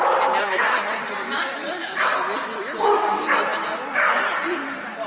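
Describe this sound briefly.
A dog barking over and over in runs of sharp barks, with short pauses between the runs.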